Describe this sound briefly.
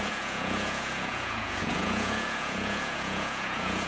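Mini tractor's engine running with a rapid pulsing beat, revving up and falling back several times as the tractor works through deep, sticky mud.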